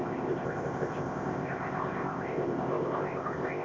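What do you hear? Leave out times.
Steady engine and road noise inside a truck cab moving along a wet highway, with radio talk faintly underneath.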